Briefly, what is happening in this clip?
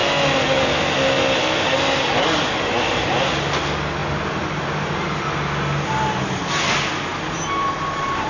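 Diesel wheel loader with a log grapple running and driving, its engine steady.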